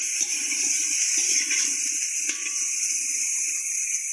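Cauliflower florets frying in hot oil: a steady, loud sizzle, with a spatula stirring them and clicking against the pan a couple of times.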